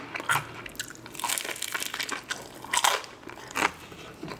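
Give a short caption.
Close-miked chewing and biting of crispy Jollibee fried chicken: dense irregular crunches and wet mouth sounds.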